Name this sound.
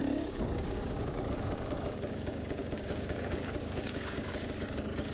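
dirt bike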